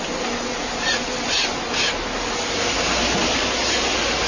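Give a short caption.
Metal blade or spatula knocking and scraping on a flat griddle as chopped kokoreç is worked, giving irregular sharp clicks over steady background noise.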